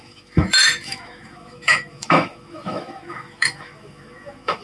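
A spoon clinking several times against a stainless steel mixing bowl and a small glass bowl as spice is scooped and tipped in. The loudest clink, with a short ring, comes about a second in.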